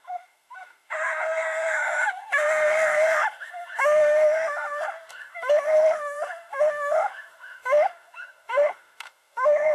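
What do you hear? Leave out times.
Hunting hounds baying on a hare's trail.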